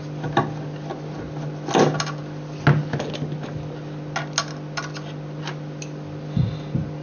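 Scattered light clicks and knocks of a screwdriver and small screws being handled and set down on a workbench, the loudest about one and a half seconds in, over a faint steady hum.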